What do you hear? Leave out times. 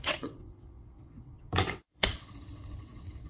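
Sharp plastic clicks from a 3D-printed print-in-place air spinner as its nested rings are handled and set spinning.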